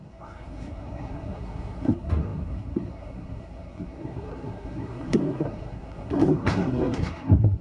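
A machine engine running steadily, with several knocks and clatters over it; the loudest knocks come in a cluster about six and a half to seven and a half seconds in.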